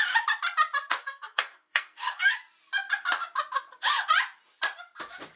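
A young woman laughing loudly in bursts, with several sharp smacks in between. A low hum comes in near the end.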